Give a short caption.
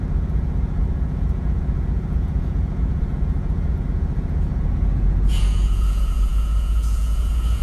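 Diesel locomotive idling close by with a heavy, steady low rumble.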